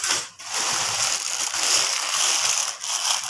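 Clear plastic packaging crinkling and rustling as it is handled: a few sharp rustles, then continuous crackling as the bag is turned over in the hands.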